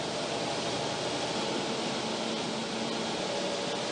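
Steady rushing noise inside a passenger train carriage, like its air-conditioning running, with a faint low hum under it.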